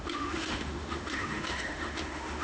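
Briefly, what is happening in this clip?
Commercial automatic donut machine running.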